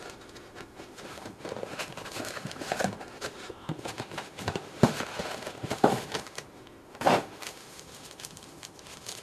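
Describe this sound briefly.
Plastic shrink wrap and trading-card pack wrappers torn open and crinkled by hand, in scattered short faint bursts of tearing and crinkling.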